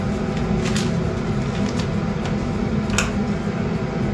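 Plastic bags being handled while injectors are packed, giving a few short crinkles about a second apart, over a steady low hum.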